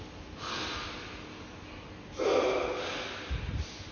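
Flat pedicure blade scraping hardened callus off a heel, two rasping strokes, the second louder, then a few low bumps near the end.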